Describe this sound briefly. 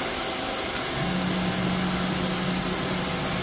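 Steady machinery hum with constant hiss, as from a running motor or blower.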